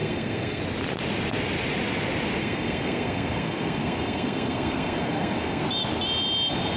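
Rushing mountain river, a steady noise of white water running over boulders. A sharp click comes about a second in, and a short high chirp near the end.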